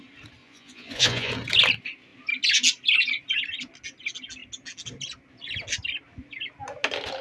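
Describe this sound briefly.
Budgerigars chirping in many short, scattered calls.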